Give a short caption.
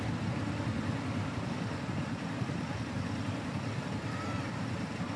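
Steady low rumble of outdoor background noise, with no distinct events standing out.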